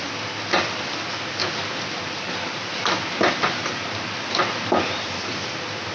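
Wooden spatula knocking and scraping against an aluminium kadai while stirring a dry masala filling: irregular sharp knocks, several clustered in the middle, the loudest about four and a half seconds in.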